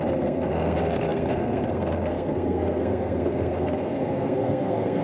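Cabin noise inside an easyJet Airbus A320-family airliner taxiing on the ground: a steady low rumble from the engines at low power and the airframe, with a low hum and faint light rattles.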